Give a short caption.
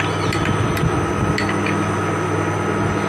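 Steady low electrical hum of a running appliance.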